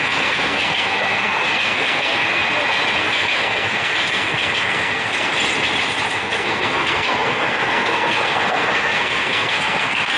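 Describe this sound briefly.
Passenger coaches running past on the track, their wheels clattering steadily over the rail joints in a continuous rush of rail noise.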